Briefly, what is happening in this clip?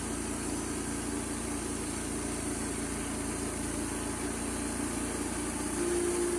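Wood-Mizer LT35HD band sawmill running: its engine drones steadily while the band blade saws through a red oak log.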